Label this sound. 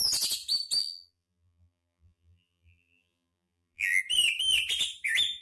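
thrush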